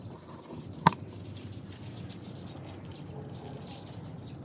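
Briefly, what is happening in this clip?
Sharp clicks and knocks from a freshly turned wooden vase being handled at a wood lathe, taken off the chuck and set down on a wooden board.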